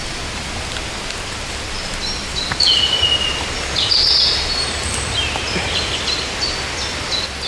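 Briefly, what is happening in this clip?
Small birds singing: runs of short high notes, some stepping downward, over a steady low background noise. There is faint rustling with a few light ticks.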